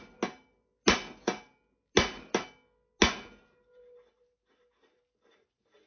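Brass hammer striking a nut threaded onto a mower-deck spindle shaft, driving the shaft to knock it loose from its stuck pulley. Seven sharp metal blows come in quick pairs over about three and a half seconds, then only faint handling sounds.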